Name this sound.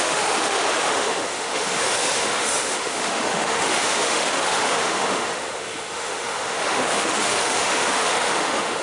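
waves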